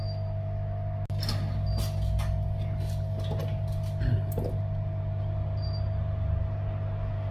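A steady low electrical hum throughout, with a few light clicks and taps about one to three seconds in as the phone held in a metal helping-hands clamp is adjusted.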